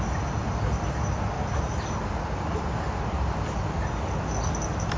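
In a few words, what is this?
ambience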